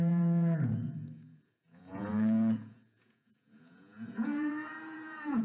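Cow mooing three times: a long moo that ends about a second in, a shorter one about two seconds in, and a third from about four seconds in until near the end.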